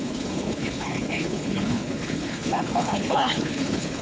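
A few short voiced sounds, speech-like, about a second in and again near the end, over a steady low rumble.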